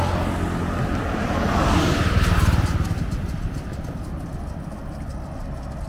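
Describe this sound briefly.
Road traffic passing close by: engine and tyre noise from passing vehicles swells and fades over a steady low rumble.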